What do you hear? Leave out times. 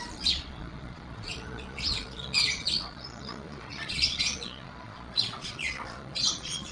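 Birds squawking in short, irregular calls over a steady low rumble.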